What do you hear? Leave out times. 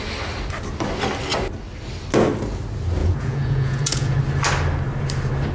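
Old wooden handle scales being pried off a rusty knife's riveted tang with a flat metal blade: wood and metal scraping and creaking, with scattered sharp clicks and knocks as the scale gives.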